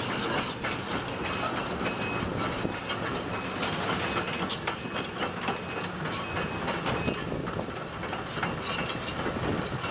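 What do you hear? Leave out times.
Case CX300D crawler excavator travelling on gravel: its diesel engine runs steadily while the steel track chains clank and rattle over the rollers and sprockets in a dense run of clicks.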